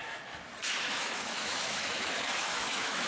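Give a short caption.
Ice hockey faceoff: shouting voices.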